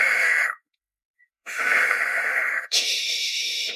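A man making rocket-launch whooshing noises with his mouth. There are two breathy hisses of about a second each, then a thinner, higher hiss near the end.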